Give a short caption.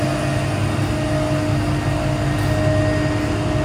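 Polar 155 ED guillotine paper cutter running: a steady machine hum, with a few single sharp clicks.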